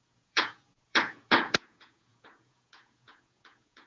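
Chalk writing on a blackboard: four short strokes in the first two seconds, then a run of fainter ticks a few tenths of a second apart.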